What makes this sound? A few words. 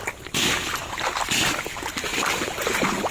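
water splashing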